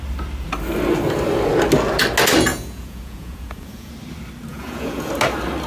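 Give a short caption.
Steel tool-chest drawers being worked.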